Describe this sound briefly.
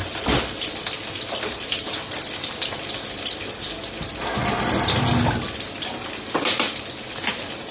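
Kitchen prep sounds.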